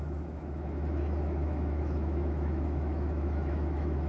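Boeing 737-800 cabin noise in cruise, heard from a window seat by the wing: a steady low drone of the CFM56 jet engines under the rush of air past the fuselage.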